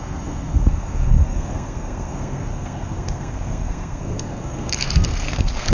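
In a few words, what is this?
fishing reel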